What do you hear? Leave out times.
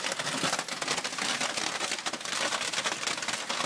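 Hail and heavy rain pelting down steadily: a dense, continuous patter of countless small impacts.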